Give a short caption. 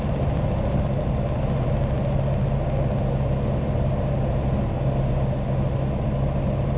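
Steady cabin drone of a Socata TB10 Tobago's four-cylinder Lycoming engine and propeller on final approach, even in pitch and level throughout.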